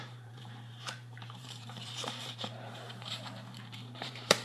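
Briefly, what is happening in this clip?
Paper shop receipt being handled and unfolded close to a phone microphone: irregular crinkling and rustling with scattered sharp clicks and taps.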